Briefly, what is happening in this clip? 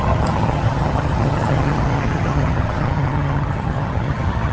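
A motor vehicle's engine running close by in street traffic.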